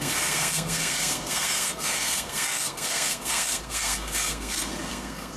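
Paintbrush bristles scrubbing across a woven cane chair seat in short strokes, about two a second, as light finishing oil is brushed diagonally into the weave; the strokes stop near the end.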